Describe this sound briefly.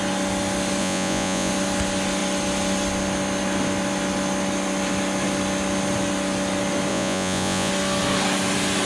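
Pressure washer running steadily, its motor and pump humming under the hiss of the high-pressure water jet spraying the side-by-side.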